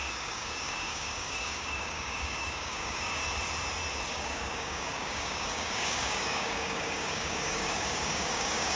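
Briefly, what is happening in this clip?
Boeing 787's Rolls-Royce Trent 1000 jet engines at taxi idle: a steady whine over a rushing hiss, growing gradually louder as the airliner taxis closer.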